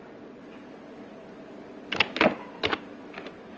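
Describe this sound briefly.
Sharp clicks of a computer keyboard and mouse.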